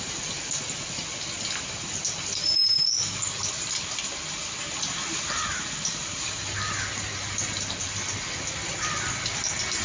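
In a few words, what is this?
bird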